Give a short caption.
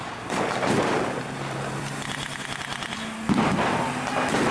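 Several sharp blank gunshots at irregular intervals over a military vehicle's engine running steadily.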